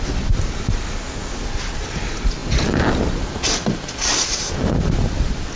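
Handling sounds of work on rubber coolant hoses and their spring clamps: a couple of rubbing strokes at the start, then scattered soft knocks, rustles and clinks.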